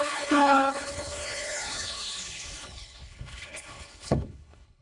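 Small handheld corded power tool cutting a recess into foam insulation board: its motor runs with a steady whine, louder for a moment about half a second in, then is switched off and winds down with a falling pitch. A single sharp thump comes about four seconds in.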